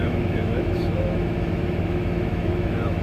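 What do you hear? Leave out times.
Tractor engine running steadily under way on the road, heard from the driver's seat, a constant even hum.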